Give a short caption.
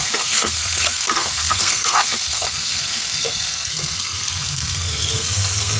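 Chicken pieces sizzling in oil and masala in a nonstick kadai, with a metal spatula clicking and scraping against the pan as they are stirred.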